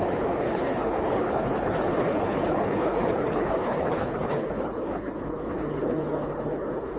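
Diesel train running, a steady rumble, with a steady low hum joining about halfway through.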